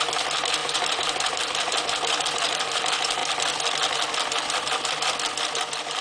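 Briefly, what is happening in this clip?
Reads 1209 electric zigzag sewing machine running steadily at speed, stitching through four layers of sailcloth with a fast, even run of needle strokes.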